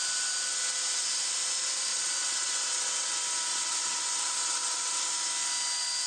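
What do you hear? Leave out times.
Ibarmia 5-axis machining centre's Kessler spindle running an end mill through a swarf cut on 4140 steel: a steady hiss with several steady whining tones.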